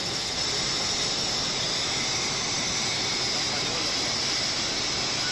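Loud, steady rushing hiss of a running sugar-refinery vacuum pan station and its process equipment, unchanging throughout.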